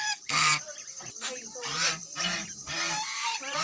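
White domestic goose honking repeatedly, about seven short calls in four seconds, with higher peeping calls from ducklings mixed in.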